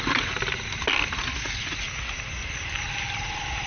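Two sharp knocks from gear being handled, about three-quarters of a second apart, the second louder, over a low steady rumble. A faint, thin steady tone starts about three seconds in.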